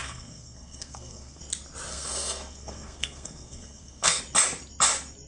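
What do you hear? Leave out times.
Close-miked eating sounds of a man chewing a handful of rice and chicken curry: wet lip smacks and mouth clicks in irregular clusters. Crickets trill steadily in the background.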